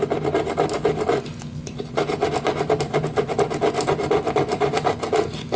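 Plastic razor blade scraping cured resin off a resin 3D printer's LCD screen in quick, short strokes, breaking the hardened resin up. The strokes stop briefly about one and a half seconds in.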